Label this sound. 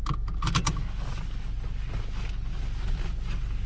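car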